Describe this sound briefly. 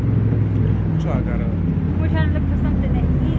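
Street traffic: a low, steady hum of car engines running close by, shifting in pitch as vehicles move, with people talking faintly in the background.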